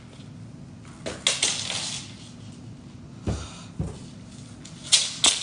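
Thuds and sharper knocks of feet in platform Crocs hitting a wooden floor, about six in three pairs, the two heaviest near the middle, over a steady low hum.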